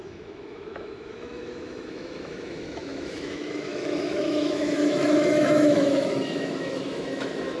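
Traxxas X-Maxx electric RC monster truck at full throttle on 8S with high-speed gearing: a motor and drivetrain whine with tyre noise on gravel. It grows louder as the truck approaches, passes about five and a half seconds in, then fades with a drop in pitch.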